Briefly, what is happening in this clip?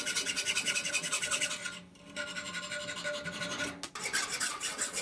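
A restored hand hacksaw cuts through a square metal tube clamped in a vise, with rapid rasping strokes of the blade on the metal.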